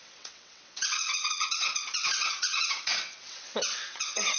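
Puppy yapping and barking excitedly in play, in a rapid run of high-pitched yaps starting about a second in.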